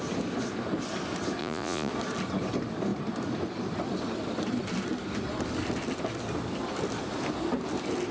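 Narrow-gauge (2 ft) wooden passenger carriage running on the rails, heard from on board: a steady rumble of wheels on track with light irregular clicks.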